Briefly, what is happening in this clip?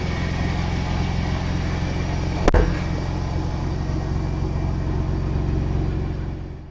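Vehicle on big 37x13.50R17 off-road tyres running and rolling slowly over objects on concrete, its engine a steady low hum under a loud rumble.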